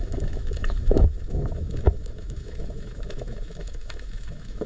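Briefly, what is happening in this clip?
Underwater coral-reef crackle from snapping shrimp, a dense scatter of tiny clicks, over a low rumble of water moving past the camera housing.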